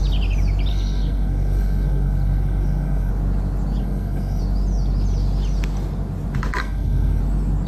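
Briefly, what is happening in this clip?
Cardboard perfume boxes and a glass bottle handled with gloved hands.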